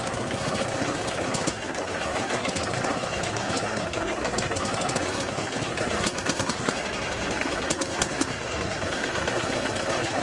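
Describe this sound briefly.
Bolinder-Munktell BM 21 tractor engine idling steadily, with a few short sharp clicks in the later part.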